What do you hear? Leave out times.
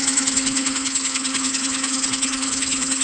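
Electric motor and gearing of an American Flyer model steam locomotive running on the bench: a steady buzzing whine over fast, even rattling ticks.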